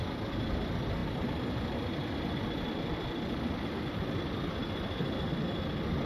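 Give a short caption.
Steady heavy-vehicle engine noise.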